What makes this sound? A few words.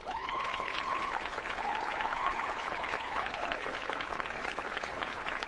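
audience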